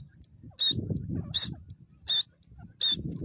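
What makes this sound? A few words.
francolin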